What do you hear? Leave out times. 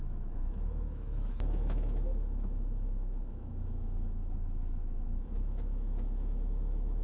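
Motorhome engine and road noise heard from inside the cab while driving: a steady low rumble.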